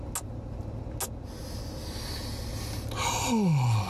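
Three sharp wet smacks of a man licking his fingers, then a breathy exhale and a falling "mmm" of appreciation near the end, over a steady low hum from the car.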